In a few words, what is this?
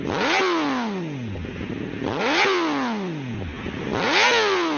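motorcycle engine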